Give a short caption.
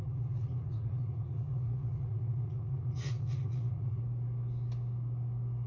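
A steady low hum at one even pitch.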